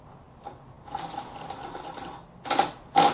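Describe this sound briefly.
Metal tools and transmission parts clinking and knocking on a workbench.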